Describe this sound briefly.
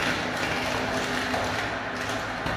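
Many small plastic balls rolling and rattling around clear plastic marble-run funnels and clattering down the tubes, a continuous dense patter of tiny clicks.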